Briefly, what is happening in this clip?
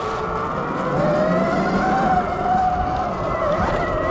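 Sur Ron Light Bee X electric dirt bike riding a trail.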